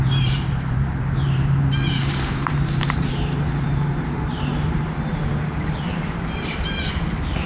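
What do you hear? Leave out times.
Outdoor late-summer insect chorus: a steady high-pitched drone of crickets.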